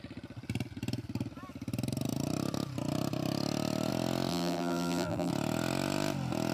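Old small motorcycle engine puttering, then revved up about one and a half seconds in and held at high revs, its pitch swinging up and down, with the bike stuck in mud.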